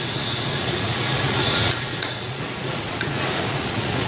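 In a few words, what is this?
stirring pot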